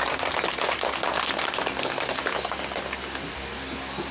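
Rapid, irregular clicking and crackling from hands handling the condenser microphone, its shock-mount holder and the stand while it is adjusted, thinning out after about three seconds.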